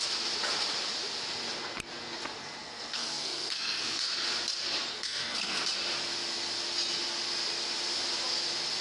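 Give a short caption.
Steady machine noise with a high hiss from a rotor stirring molten aluminium in a steel pot.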